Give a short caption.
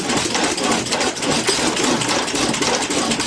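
Vintage stationary engine running with a steady, rapid mechanical clatter.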